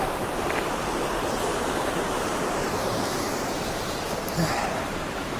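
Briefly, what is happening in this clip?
Steady noise of a mountain stream's water flowing.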